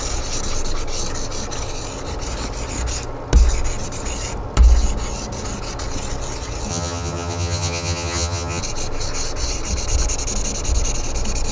Sound effects > Objects / House appliances
A Crayola colored marker popping open it's top, writing and closing it's top.